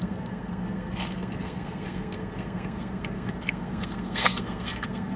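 A person biting and chewing a sauce-dipped waffle fry, with a few short crunches and clicks, the clearest about 1 and 4.5 seconds in, over a steady low hum.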